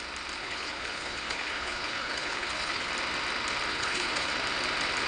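Steady hum and hiss of old film playback, with faint fast ticking on top, slowly growing louder.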